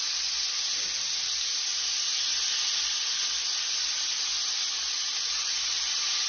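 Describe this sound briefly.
Pieces of chicken frying in hot oil in a deep skillet: a steady sizzle, with a few faint taps as a fork turns the pieces.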